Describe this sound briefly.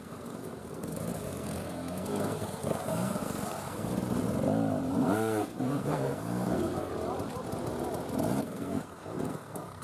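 Off-road enduro motorcycle engines revving hard under load on steep mud and dirt climbs, with rapid throttle blips making the pitch rise and fall quickly.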